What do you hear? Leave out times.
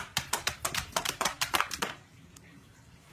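A dog's claws clicking fast on a tablet and a hard floor as it paws at the screen.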